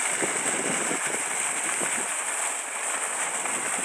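Fountain jets pouring and splashing steadily into a stone basin's pool.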